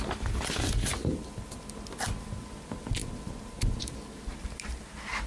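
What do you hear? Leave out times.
Handling noise close to the microphone.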